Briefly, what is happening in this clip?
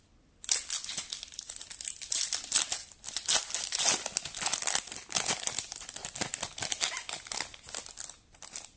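A foil trading-card pack being crinkled and torn open by hand.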